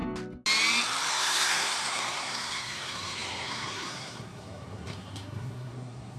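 Electric car polisher with a foam pad running against a painted door panel during the compounding stage. Its whir and the pad's rubbing start abruptly about half a second in, then gradually fade.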